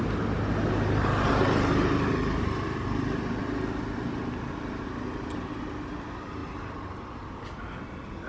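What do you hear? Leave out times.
A motor scooter passing and riding away.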